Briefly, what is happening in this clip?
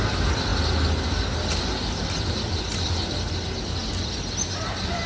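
Wild drongo calling from its perch.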